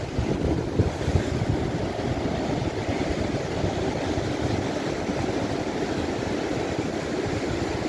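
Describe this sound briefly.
Ocean surf breaking and washing in the shallows, a steady rushing wash of water, with wind buffeting the microphone in low rumbling gusts.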